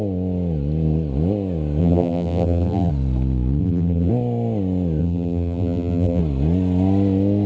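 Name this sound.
motorcycle engine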